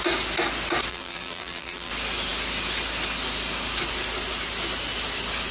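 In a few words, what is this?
metal knocking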